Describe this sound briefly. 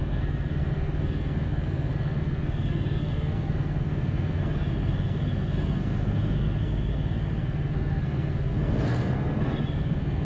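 Bristol 250 Classic motorcycle engine running steadily at idle in slow traffic, with surrounding road traffic noise.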